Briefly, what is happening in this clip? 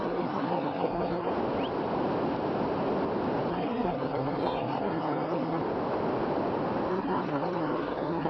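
Steady, loud rushing of wind buffeting the microphone, mixed with the wash of surf on an open beach.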